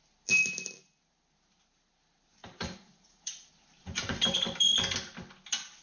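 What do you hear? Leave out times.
Metal clinks, knocks and rattles of hand tools and a bolt against a dirt bike's frame as a loosened, corroded motor mount bolt is worked free.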